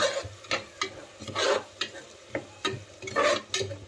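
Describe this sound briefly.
Steel spoon stirring and scraping thick egg masala in an aluminium pot.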